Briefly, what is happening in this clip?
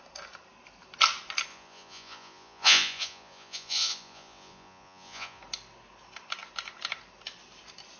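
Irregular sharp plastic and metal clicks of a shopping-cart coin lock being worked by hand: its latch snapping as the lock is released with a key inserted in the slot.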